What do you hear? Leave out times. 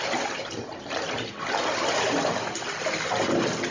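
Bathwater sloshing and splashing as a pair of soaked raw denim jeans is hand-washed in a tub, lifted out and dunked back, with water streaming off the heavy denim.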